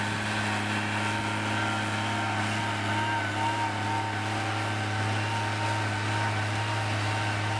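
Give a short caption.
Tractor's diesel engine running steadily under load while it pulls a disc plough through soil.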